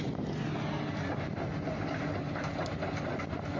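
Komatsu PC350 excavator's diesel engine running steadily under load, with a few metallic clanks around two and a half seconds in.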